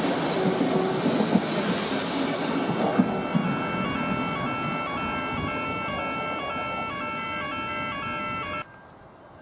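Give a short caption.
Victorian Railways K-class steam locomotive K183 passing close by with a train of carriages.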